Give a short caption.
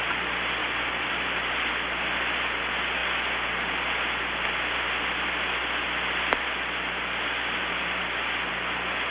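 Steady radio hiss on the Apollo 11 air-to-ground communications link, with a low hum and a faint tone pulsing on and off underneath.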